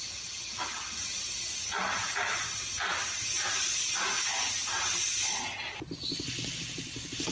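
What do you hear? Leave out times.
Steady hiss of air fed through the intake of a handheld pressure pump as it pressurizes a boost gauge.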